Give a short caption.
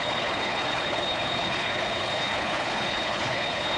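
Jet airliner engines running steadily, a broad roar with a high whine on top.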